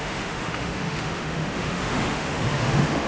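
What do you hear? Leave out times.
Sea surf washing into a rocky sea cave.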